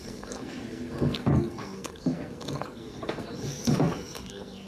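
A person chewing a mouthful of sushi close to the microphone: soft, irregular chewing and mouth noises, with two louder moments about one and a half seconds in and about four seconds in.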